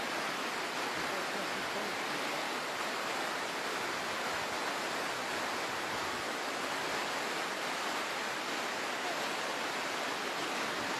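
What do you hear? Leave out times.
Steady, loud rush of a mountain river and waterfall pouring over rocks.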